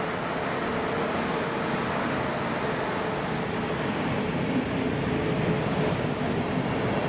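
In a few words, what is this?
train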